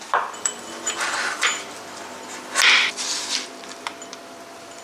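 Kitchen knife chopping and scraping shaved jaggery on a wooden cutting board: a handful of sharp taps and short scrapes. The loudest clack comes near the middle.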